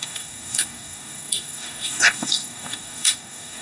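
Cardstock being handled and pressed down by fingers as a small die-cut paper piece on foam adhesive is set onto a card: a few faint, scattered clicks and taps of paper, the sharpest near the end.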